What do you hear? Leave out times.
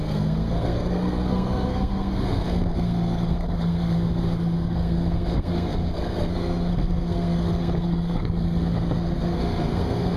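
Motorboat engine running at a steady high speed while towing a water-skier, over a constant rush of water and wind.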